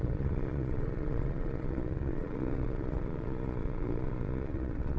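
Motorcycle engine running steadily while riding along, with road and wind noise.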